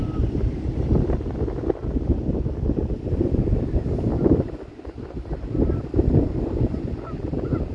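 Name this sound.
wind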